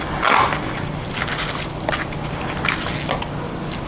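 A single sharp knock about half a second in, then a few faint clicks and taps: close handling noise of objects held near the microphone.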